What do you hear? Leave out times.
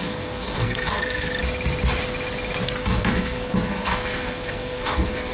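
Dry pastel being worked on paper by hand: soft, irregular rubbing and scratching strokes, with a faint steady hum underneath.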